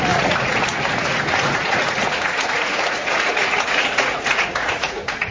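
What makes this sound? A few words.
applause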